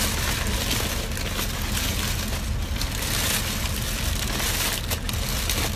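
Plastic takeout bag rustling and crinkling in irregular bursts as it is handled, over a steady low rumble.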